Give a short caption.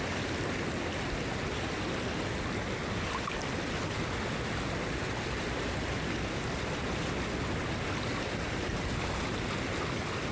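Steady rush of a creek's current running over riffles.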